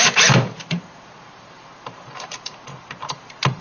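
Cordless drill driving screws into a metal drawer slide's mounting strap: a quick run of rattling clicks in the first second or so, then only faint scattered ticks.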